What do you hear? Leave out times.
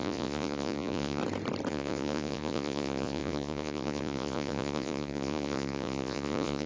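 Fireworks barrage: many shells and ground effects going off at once, merging into a loud, continuous rumble of overlapping bangs and crackles that holds steady throughout.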